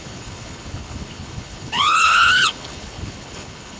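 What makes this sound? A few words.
lapwing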